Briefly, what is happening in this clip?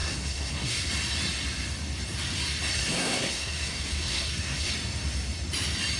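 Freight train of covered hopper cars rolling past close by at a steady speed: a deep rumble of steel wheels on the rails, with repeated swells of clatter and wheel squeal as each car's wheel sets go by.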